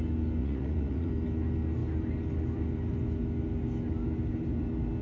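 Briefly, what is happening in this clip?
Boeing 737-800's CFM56-7B turbofan engines at climb thrust, heard inside the cabin: a steady loud drone with a deep rumble and a few held hum tones.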